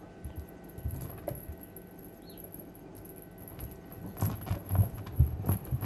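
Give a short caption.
Norwegian Forest Cat kitten's paws pattering and thudding on carpet as it pounces and scampers after a feather wand toy.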